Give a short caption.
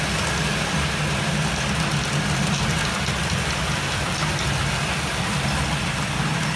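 HO-scale model trains running on the layout: a steady low hum and rumble from the locomotive motors and wheels on the track, with light rapid clicking from wheels passing over rail joints and points.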